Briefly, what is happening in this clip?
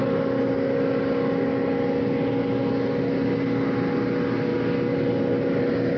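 John Deere 9780i CTS combine harvester running as it harvests rice: a steady machine drone with several steady whining tones.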